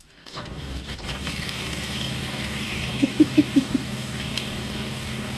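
Newly plumbed boat water pump running with a steady hum as tap water pours into a steel saucepan. It starts about half a second in, when the tap is opened.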